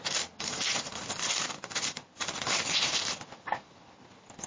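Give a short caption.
Lemon half twisted and pressed on a plastic hand citrus juicer, making faint, repeated rough scraping strokes.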